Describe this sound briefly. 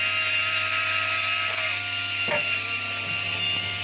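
Handheld rotary tool with a small cutter, running steadily while cutting a design into a gold bead: a steady whine that wavers slightly in pitch as the cutter bears on the metal, over a grinding hiss. A few sharp clicks stand out.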